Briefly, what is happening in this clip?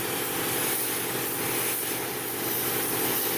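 Compressed-air paint spray gun hissing steadily as it sprays paint onto a plastic bumper cover.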